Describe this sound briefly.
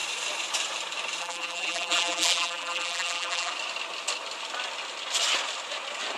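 Construction-site noise during a concrete pour: a steady din from concrete pump and mixer truck engines.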